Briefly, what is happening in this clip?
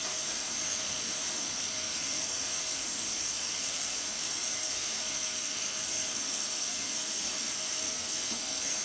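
Stovetop pressure cooker under pressure, steam hissing steadily from its valve, with a faint steady tone underneath.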